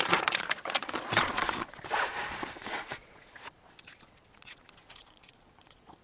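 A small dog crunching and chewing a hard chew treat, the crunching dying away about two and a half seconds in as it finishes the treat.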